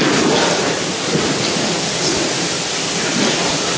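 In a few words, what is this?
room tone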